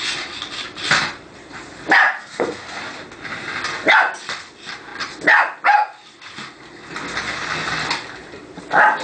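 A small puppy barking repeatedly in short, sharp barks, roughly one every second or so, at a remote-controlled toy car. Between the barks, the toy car's motor and wheels whir on the wooden floor.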